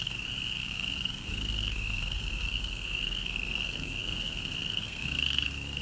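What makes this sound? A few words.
frog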